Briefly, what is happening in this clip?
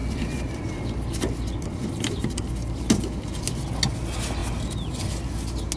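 Scattered clicks and knocks of a screwdriver and gloved hands working the hose clamps and rubber coolant hoses on an RV's heater control valve.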